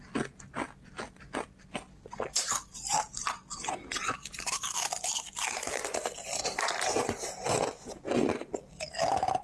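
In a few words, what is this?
ice eating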